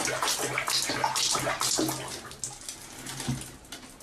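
Water splashing and sloshing in a plastic basin as a cat shifts in its bath. The splashes come irregularly and die down after about three seconds.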